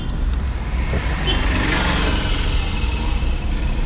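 Steady low rumble of a moving road vehicle, with another vehicle swelling past about one and a half seconds in, and a short high thin tone near the end.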